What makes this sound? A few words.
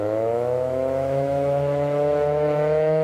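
car exhaust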